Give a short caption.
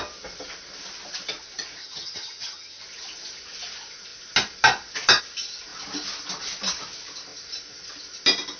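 Dishes being washed by hand in a kitchen sink.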